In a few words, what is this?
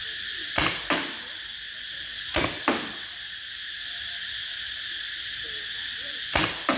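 paintball gun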